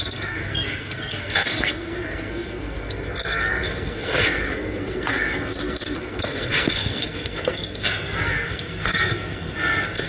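Birds chirping in short bursts of calls, with scattered sharp clicks and taps throughout, the clicks being the loudest sounds.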